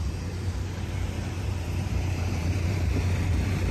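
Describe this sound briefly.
Predator 3500 portable generator running steadily.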